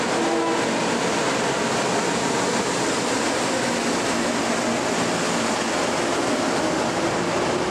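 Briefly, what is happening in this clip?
Metro-North electric commuter train braking to a stop.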